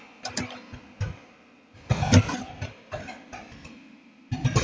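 Computer keyboard keys being typed: faint, irregular clicks, with small clusters about two seconds in and near the end.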